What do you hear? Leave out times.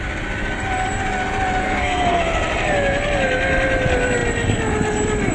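Scale RC crawler truck's electric motor and gears whining as it drives.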